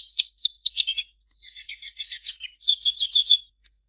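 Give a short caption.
Horsfield's bushlark (branjangan) singing: a fast, varied run of short chirps, down-slurred whistles and rapid trills, broken by brief pauses.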